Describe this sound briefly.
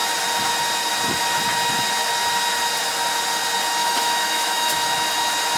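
Steady electrical machine hum and whine, with a few light clicks and taps.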